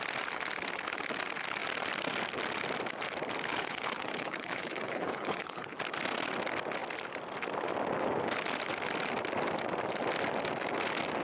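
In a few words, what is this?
wind noise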